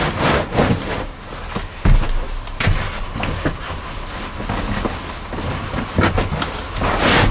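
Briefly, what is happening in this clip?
Footsteps and scattered knocks and thumps of furnishings being moved and set down inside a school bus.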